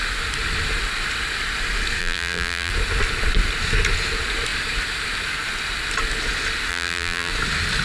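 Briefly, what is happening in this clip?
Whitewater rushing and hissing around a racing kayak running a rocky rapid, with paddle strokes splashing and scattered sharp knocks and clicks.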